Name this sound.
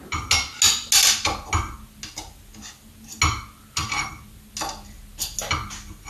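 screwdriver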